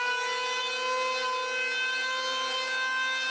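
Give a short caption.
Corded handheld power tool working a wooden block.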